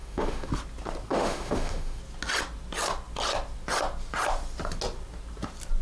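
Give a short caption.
Plastic shrink wrap crinkling and tearing as it is stripped off sealed trading-card boxes, in irregular sharp crackles mixed with the handling of the cardboard boxes.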